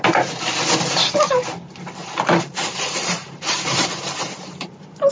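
Belongings being taken out of a suitcase and put down: two sharp knocks, one just after the start and a louder one about two and a half seconds in, with soft rustling and handling noise between.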